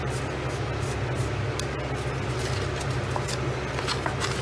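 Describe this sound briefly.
Cardstock being folded and creased by hand along its score lines, with light crackles and rustles of paper over a steady low hum.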